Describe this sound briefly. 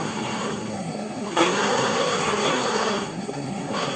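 Atlas 10-inch metal lathe running with a steady hum while a lathe tool turns the nose taper on a 3C collet blank.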